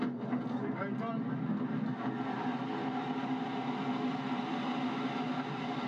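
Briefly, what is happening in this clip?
Glider winch launch.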